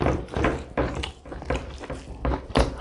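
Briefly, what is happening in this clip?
Close-miked eating sounds: chewing of pork and rice eaten by hand.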